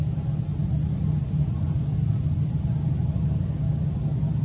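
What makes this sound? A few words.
rumble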